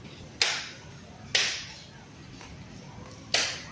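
Three sharp, loud slaps of sneakers stamped down on a tiled floor in a slow marching drill step, each fading quickly.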